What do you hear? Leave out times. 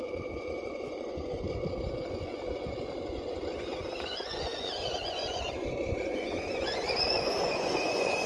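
Electric motor and gear drive of an RC truck whining as it tows another RC truck on a rope.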